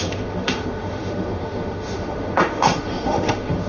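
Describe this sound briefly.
Hard plastic Play-Doh volcano playset pieces being handled and set down on a table, making short clicks and knocks.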